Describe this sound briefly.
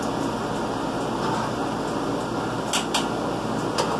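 Steady fan-like hum of room noise, with a few light clicks and knocks of things handled at a kitchen counter.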